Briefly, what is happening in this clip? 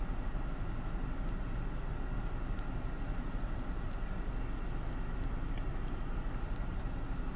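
Steady low rumble and hiss inside a car's cabin, with a few faint clicks.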